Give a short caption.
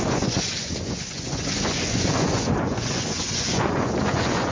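Wind buffeting the phone's microphone in uneven gusts, with a steady high hiss behind it.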